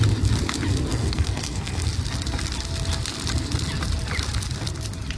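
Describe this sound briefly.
Power wheelchair driving along a gravel path: a faint steady motor whine that drifts slightly lower, tyres crunching on gravel and a low rumble.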